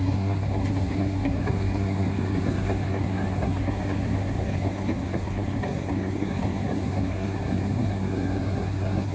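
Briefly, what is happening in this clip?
Komatsu D85EX crawler dozer's diesel engine running steadily with a strong low hum while the dozer pushes earth with its blade.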